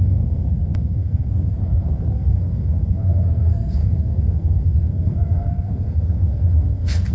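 Steady low rumble of ambient noise in a large, empty warehouse, with a brief hiss near the end.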